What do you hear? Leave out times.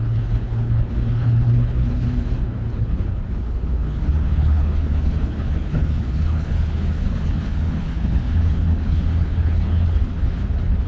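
Steady low rumble of road traffic, with engine hums that swell and fade.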